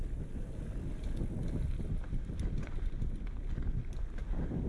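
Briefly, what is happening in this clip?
Wind buffeting the microphone of a camera on a moving mountain bike, a heavy low rumble that rises and falls, with tyre noise on the trail and faint scattered rattles.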